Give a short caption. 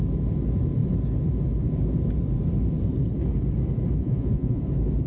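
Airbus A321neo airliner cabin noise heard from a window seat during the climb: a low, steady rumble of engines and rushing air, with a faint steady hum above it.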